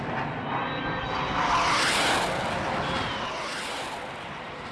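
Fighter jet engine roar, swelling as the jet passes about two seconds in and then fading away.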